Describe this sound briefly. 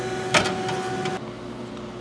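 Crackling snaps of freshly 3D printed plastic being pulled apart by hand, as in breaking away supports or a brim, in four short bursts with a few single clicks between.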